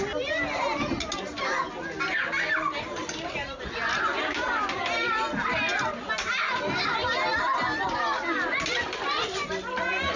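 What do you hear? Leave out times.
A crowd of young children talking and calling out at once, many overlapping voices with some high-pitched shouts, and a few brief knocks among them.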